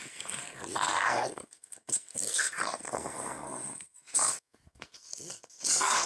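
Two French bulldogs play-fighting, growling in short, irregular bursts with brief pauses between them.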